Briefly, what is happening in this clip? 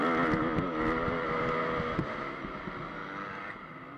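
Honda CRF250 motocross bike's four-stroke single-cylinder engine revving up and easing off again and again while being ridden, heard from an on-board camera.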